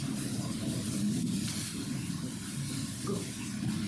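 Steady hiss of room noise picked up by the talk's microphone, starting abruptly, with a few faint low murmurs and a small bump about a second in.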